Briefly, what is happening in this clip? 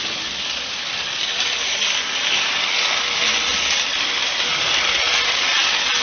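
Steady hiss with a few faint clicks and taps of a small screwdriver and metal model-locomotive motor parts being handled and fitted together by hand.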